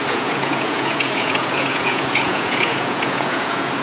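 Low, steady background room noise with a few faint light clicks and faint distant voices.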